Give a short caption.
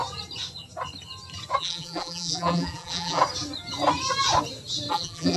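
Farmyard animal calls: many short, high chirping calls and clucks scattered throughout.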